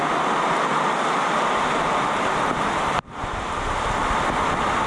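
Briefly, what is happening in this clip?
Heavy, wind-driven storm rain pouring down, with strong gusts buffeting the microphone in a loud, steady rush.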